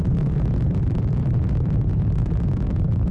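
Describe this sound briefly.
Space Shuttle launch: the solid rocket boosters and main engines running at full thrust, a loud, steady noise heaviest in the deep low end.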